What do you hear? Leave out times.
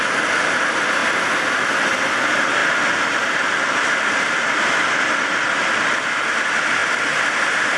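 Airbus EC135 rescue helicopter's twin turboshaft engines running on the ground during start-up, main rotor turning.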